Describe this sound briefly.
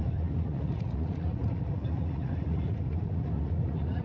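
Steady low rumble of engine and tyres heard from inside a vehicle moving at speed along a highway.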